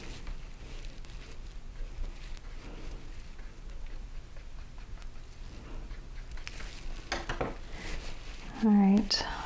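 A paintbrush knocking against a water jar, with a ringing chink right at the start and again near the end and light taps between. A brief hummed voice sound comes just before the end.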